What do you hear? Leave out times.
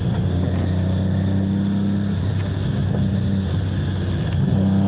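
Datsun 260Z 2+2's straight-six engine heard from inside the cabin under acceleration.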